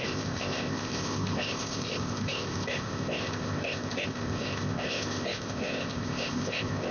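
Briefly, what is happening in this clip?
Chopped garlic sizzling in hot oil in a wok while being sautéed until fragrant.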